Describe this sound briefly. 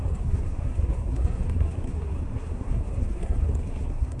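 Cabin sound of a 1960 Chrysler Saratoga V8 driving along: a steady low engine drone under road and wind noise.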